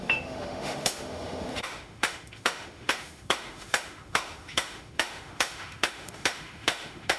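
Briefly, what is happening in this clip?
Metal workshop sounds.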